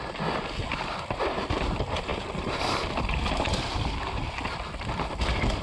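Mountain bike riding down a steep dirt trail: tyres rolling over roots and loose ground, with frequent knocks and rattles from the bike over bumps. Wind noise on the action-camera microphone is mixed in throughout.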